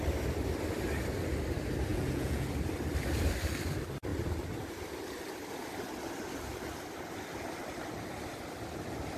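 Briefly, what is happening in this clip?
Ocean surf washing and breaking over rocks along the shore, with wind rumbling on the microphone.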